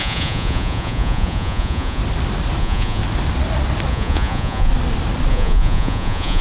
Utena, Lithuania, shashlyk baking
evening in the yard...shashlyk baking..dog
18 July 2012, 20:10